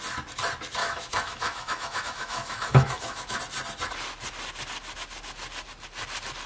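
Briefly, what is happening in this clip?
Toothbrush scrubbing a wet, rusty Zippo lighter insert.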